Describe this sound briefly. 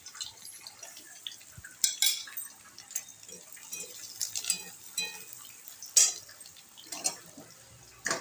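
Chopped onion frying in mustard oil in a steel kadhai: irregular sizzling pops and crackles, with a spatula scraping and knocking against the pan now and then.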